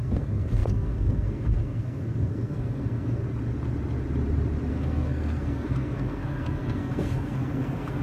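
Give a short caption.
Steady low rumble of a car driving along, engine and tyre noise heard from inside the cabin.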